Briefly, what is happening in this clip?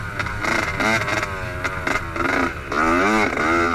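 Yamaha YZ85 two-stroke dirt bike engine revving hard, its pitch climbing and dropping over and over as it is ridden around a motocross track.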